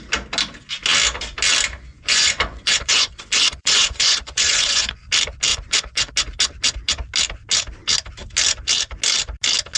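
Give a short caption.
Ratcheting wrench clicking in quick runs as it tightens an oil cooler line fitting on a new radiator.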